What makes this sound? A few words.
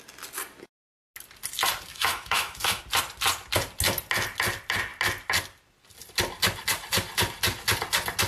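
knife chopping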